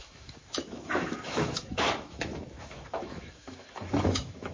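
Knocks and clatter of a cattle corral as calves are moved: about half a dozen separate bangs against gates and boards.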